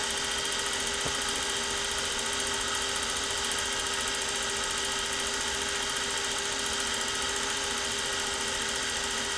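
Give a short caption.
Film projector running: a steady hum with a few fixed tones over an even hiss.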